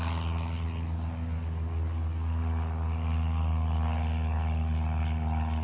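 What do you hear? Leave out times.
Small propeller plane flying past, its engine a steady drone.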